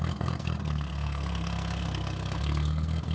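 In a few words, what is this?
car engine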